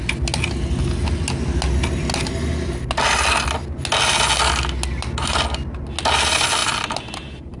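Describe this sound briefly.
Plastic toy RC car handled close to the microphone: sharp clicks and rattles.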